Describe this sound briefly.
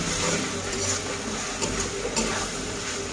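Onions with ginger-garlic and cumin-cardamom paste sizzling in hot oil in a metal karahi, stirred continuously with a metal spatula that scrapes against the pan in repeated strokes. This is the masala being sautéed (kosha) before water and spices go in.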